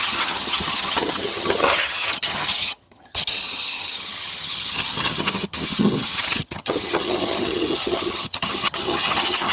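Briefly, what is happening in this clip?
Air-powered undercoating spray gun hissing as it sprays rust-proofing oil through an extension wand, cutting out briefly several times.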